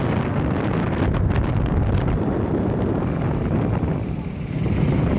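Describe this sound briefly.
Motor scooter riding at speed: engine and road rumble with wind rushing over the microphone.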